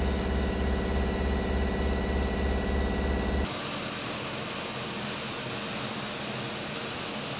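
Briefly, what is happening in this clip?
CNC milling machine cutting a metal block with a Silent Tools dampened milling adapter: a steady cutting sound with a fast low throb and a high tone, free of chatter.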